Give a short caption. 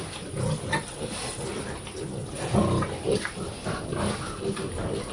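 Red Wattle hogs grunting irregularly as they root through the pen bedding for leftover feed.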